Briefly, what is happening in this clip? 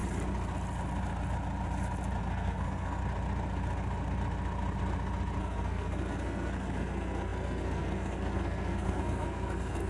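John Deere 310 backhoe's diesel engine idling steadily.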